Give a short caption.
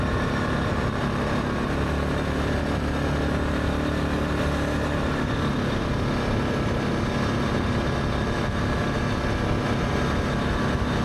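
ATV engine running at a steady cruising speed, its pitch shifting a little now and then, with tyre noise from the gravel road underneath.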